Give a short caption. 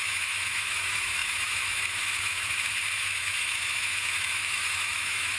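Steady rush of wind over the microphone at freeway speed, with a Kawasaki ZX-6R's inline-four engine running under it.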